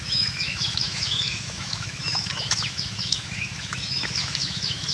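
Birds chirping and whistling over and over with short high calls, with light sloshing and splashing of shallow muddy water as hands feel through it, over a steady low rumble.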